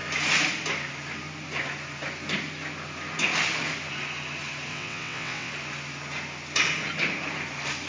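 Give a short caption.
Hydraulic excavator with a demolition clamp bucket working a pile of mixed trash: the engine runs steadily under repeated, irregular crunches and crashes of debris being grabbed and dropped, inside a large steel building.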